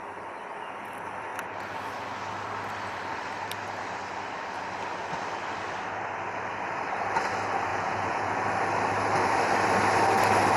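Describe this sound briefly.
EMD GT18L-2 diesel locomotive and its train approaching and passing.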